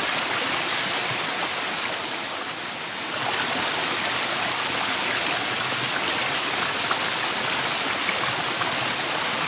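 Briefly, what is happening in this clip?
Shallow creek cascading over rock ledges in small falls.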